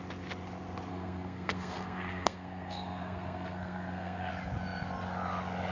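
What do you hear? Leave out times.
Propeller-driven aircraft passing over.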